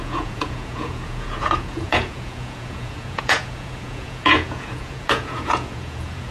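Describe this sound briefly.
Light clinks and taps of a ladle and a metal spoon against aluminium mess tins as stew is ladled onto rice: about nine sharp knocks at irregular intervals.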